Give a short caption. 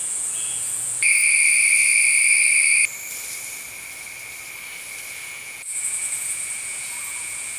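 Forest insects singing: steady, high-pitched buzzing choruses that change abruptly in pitch and loudness several times.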